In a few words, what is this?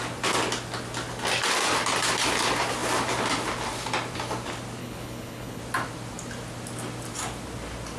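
plastic bag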